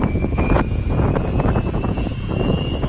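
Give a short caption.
Bell UH-1H Huey's turboshaft engine spooling up during start-up, a whine climbing steadily in pitch over a low rumble as the main rotor begins to turn.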